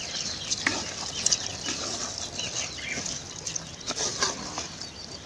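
Ladle stirring soaked rice into wet mushroom masala in a clay pot, giving irregular scrapes and knocks. Birds call in the background.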